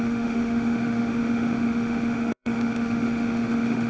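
Steady electrical hum with a faint hiss underneath: room tone of the microphone setup. The audio cuts out completely for a split second a little past halfway.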